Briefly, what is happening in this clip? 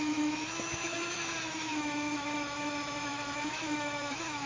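Rotary tool (Dremel-type) with a felt polishing wheel buffing the steel shaft of a screwdriver.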